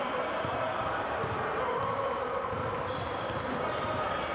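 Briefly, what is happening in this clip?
Basketball being dribbled and bouncing on a hardwood gym floor, with short high sneaker squeaks and players calling out and talking throughout.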